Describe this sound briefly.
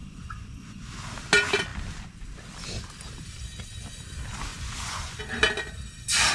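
Cookware and a plastic water bottle handled over a lit gas-canister camping stove that burns steadily.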